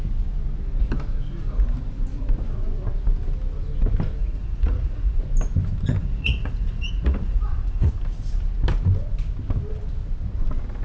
garden, Chishakuin temple, Kyoto - walking the wooden floor
gardens sonority
veranda, steps, drops
Kyoto, Kyoto Prefecture, Japan, 1 November 2014, 13:34